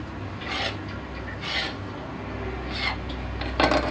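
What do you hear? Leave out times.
Kitchen knife cutting thin rolled dough on a marble slab.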